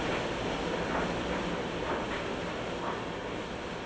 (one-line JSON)
{"title": "workum, het zool: marina building, laundry room - the city, the country & me: laundry room of marina building", "date": "2012-08-04 19:55:00", "description": "tumble dryer in the laundry room\nthe city, the country & me: august 4, 2012", "latitude": "52.97", "longitude": "5.42", "altitude": "255", "timezone": "Europe/Amsterdam"}